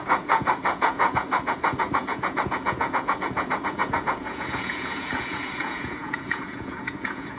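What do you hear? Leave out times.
Recorded Stanier 8F steam locomotive sound from a Locoman DCC sound decoder, played through a small speaker in the model's tender.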